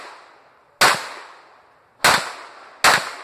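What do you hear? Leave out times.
Competition gunfire.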